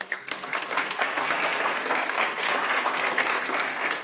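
Room of people applauding: many hands clapping, starting suddenly just after the start and keeping up steadily.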